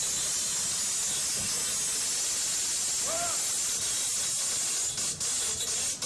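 Loud, steady hiss with a brief rising-and-falling tone about three seconds in, and a few short dropouts near the end.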